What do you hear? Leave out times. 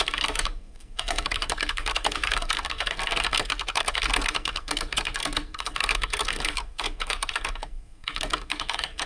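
Fast continuous typing on a G.Skill KM570 mechanical keyboard with Cherry MX Brown switches, the keycaps bottoming out with a harsh plastic-on-plastic clatter.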